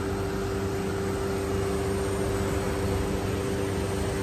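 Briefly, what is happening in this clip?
CNC wood router's HSD spindle running at speed, its C-axis aggregate saw blade cutting wooden door parts: a steady mechanical whine made of several held tones, the strongest one low.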